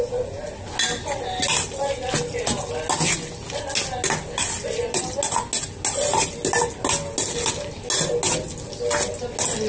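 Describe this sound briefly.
A metal spoon stirring a thick, wet cauliflower mixture in a stainless steel mixing bowl.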